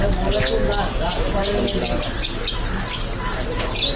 India, Mumbai, jyotiba Phule Market, Crawford pets market, birds